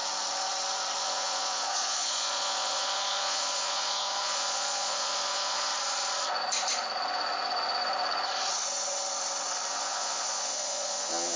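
Bench disc sander running while the edge of a wooden part is pressed against the spinning sanding disc, the wood rubbing on the abrasive.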